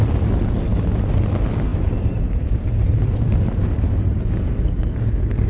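Saturn V S-IC first stage's five F-1 rocket engines firing on the test stand: a steady, deep, unbroken rumble with most of its weight in the bass.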